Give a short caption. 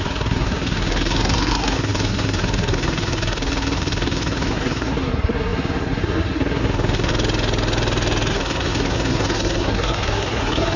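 Pit bike engine running as the bike is ridden through deep snow. Its pitch shifts up and down several times as the throttle changes.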